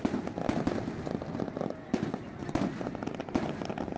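Aerial fireworks bursting: a string of sharp bangs, about eight in four seconds at an irregular pace, over a continuous noisy din.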